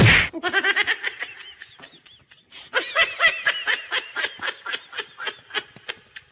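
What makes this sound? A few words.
laughter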